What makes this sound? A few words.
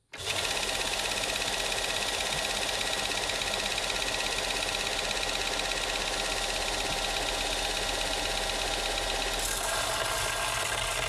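belt sander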